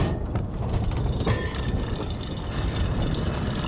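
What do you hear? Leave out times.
Oyster dredge boat's engine running under a steady rumble of wind and water, with oysters and shells clattering as they are culled by hand on the wooden culling board.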